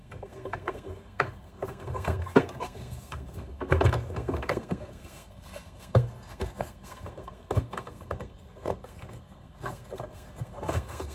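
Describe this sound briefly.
Handling noise: a rubber plug with slits is worked around electrical cords and pressed into an opening in a plastic pump-basin lid, giving irregular clicks, knocks and rubbing sounds.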